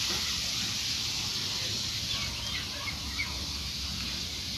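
Outdoor ambience: a few faint, short bird chirps, mostly around the middle, over a steady hiss and a low rumble.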